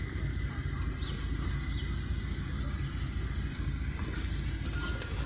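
Steady low rumble with a vehicle's reversing alarm starting to beep about five seconds in, repeating at a steady pace.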